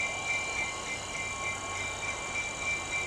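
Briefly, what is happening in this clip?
A steady chorus of crickets and other insects over the low running of a slowly approaching diesel locomotive.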